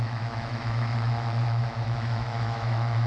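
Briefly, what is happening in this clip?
Alta 8 octocopter hovering overhead, a steady multi-rotor propeller hum with a low drone and several even overtones.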